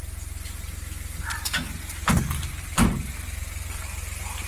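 Boot lid of a Dacia Logan sedan being shut: a thump, then a louder slam about three-quarters of a second later as it latches, over a steady low hum.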